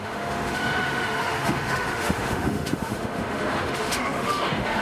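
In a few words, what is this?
tour bus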